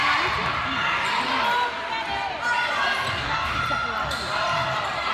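Volleyball rally in a gym: the ball struck and hitting the floor, amid a steady din of spectators' and players' voices and shouts.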